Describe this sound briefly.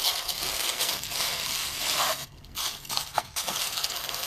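Paper and cardboard rustling and crinkling in irregular spells as a subscription gift box is opened: the sticker seal pulled off and the tissue paper inside folded back, with a few short pauses.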